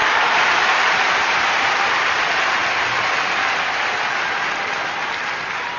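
Large arena audience applauding, the applause slowly dying away.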